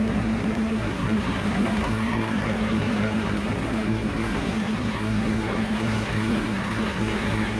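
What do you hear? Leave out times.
Troy-Bilt riding lawn mower engine running steadily at working speed as the mower drives across the lawn.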